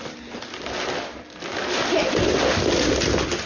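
A bag full of wrapped candy rustling and crinkling as it is picked up off the floor and lifted, growing louder and busier about halfway through.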